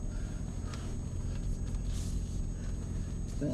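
Car engine and road noise heard from inside the cabin, a steady low hum as the car pulls out into the road.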